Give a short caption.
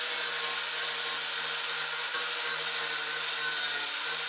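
Angle grinder fitted with a flap disc grinding rust off a car's rear wheel arch, back to bare metal. The motor runs steadily.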